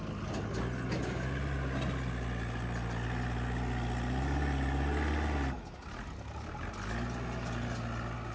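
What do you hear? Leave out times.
Diesel engines of a JCB 3DX backhoe loader and farm tractors running and revving, rising and falling in pitch, with several abrupt breaks between stretches.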